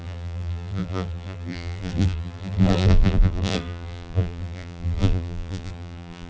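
A run of clicks and knocks over a low rumble, thickest and loudest about two and a half to three and a half seconds in.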